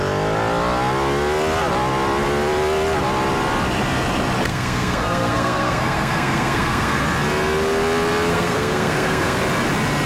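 Ducati 959 Panigale Corse's 955 cc Superquadro V-twin, through its stock exhaust, accelerating through the gears. The engine note climbs and drops back at each upshift, about four times, over a steady rush of wind.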